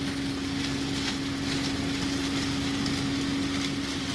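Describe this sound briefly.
Yanmar FX215 compact diesel tractor running steadily under load while its PTO-driven flail mulcher chops standing maize stalks, a steady droning whine with scattered crackling as stalks are shredded.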